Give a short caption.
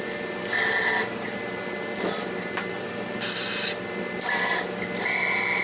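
Robot arm's motors whirring in about four short bursts, with scattered clicks, as the arm moves to pick up a block and carry it.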